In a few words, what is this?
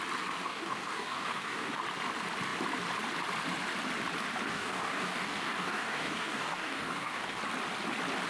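stream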